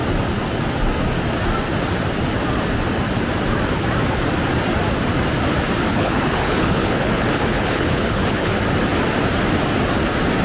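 Whitewater river rapids rushing steadily, an even wash of noise without breaks.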